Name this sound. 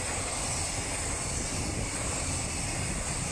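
freight train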